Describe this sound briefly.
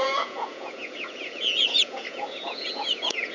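Young poultry chicks peeping in rapid high chirps.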